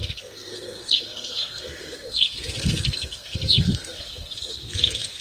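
Outdoor birdsong: a few short, high chirps from small songbirds over repeated low cooing of pigeons, all faint.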